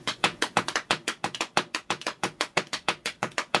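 Fast, steady rhythm of sharp hand strikes, about nine a second, kept up without a break: the gospel groove's 'pocket' being tapped out by hand.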